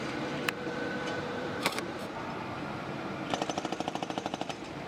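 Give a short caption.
Construction-site machinery din: diesel plant running steadily.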